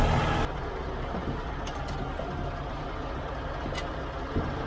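Tractor engine running, heard from inside the cab: loud for the first half second, then, after a cut, quieter and steady, with a few short clicks about two and four seconds in.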